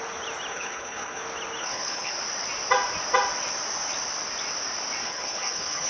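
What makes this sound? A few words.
insects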